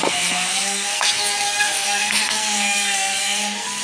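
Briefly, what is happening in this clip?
Handheld cut-off tool whining as its spinning wheel cuts a trap door through the steel of a barrel, the pitch wavering and dipping as the wheel is loaded.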